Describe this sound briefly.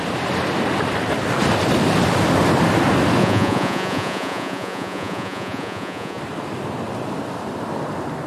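Small ocean waves breaking on a sandy beach and washing up the shore, a rushing surf noise that swells and ebbs, with four louder surges as waves break.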